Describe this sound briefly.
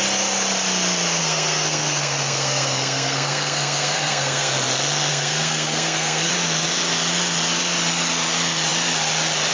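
Turbocharged diesel engine of an International pulling tractor running at full power while hauling a sled, with a high turbo whine above the engine note that wavers in pitch.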